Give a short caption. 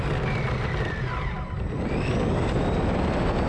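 Radio-controlled car driving fast along asphalt, heard from a camera riding on it: a steady rumble of tyres on the road and wind on the microphone, with a high motor whine that rises and falls with the throttle.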